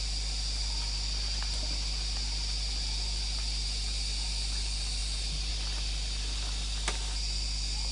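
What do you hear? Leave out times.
Forest ambience with a steady high insect drone, broken by scattered light clicks and rustles of sticks, vines and leaves being handled.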